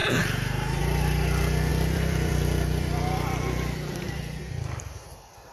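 Small motorcycle engine running steadily with a buzzing drone as the bike rides away, fading out over the last second or so. A short loud burst sounds near the start.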